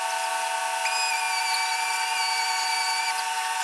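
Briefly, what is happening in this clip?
A steady whine made of several held tones, with a few brief scuffs or rustles over it and some short wavering whistles.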